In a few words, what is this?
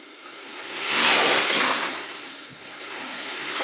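sea waves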